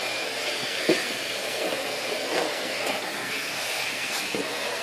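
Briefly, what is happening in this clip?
Vacuum cleaner running steadily, a rushing hiss of suction through its hose.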